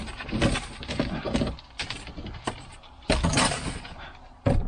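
Irregular knocks, taps and scraping from hand work with tools and material, with a louder clattering scrape about three and a half seconds in and a sharp knock near the end.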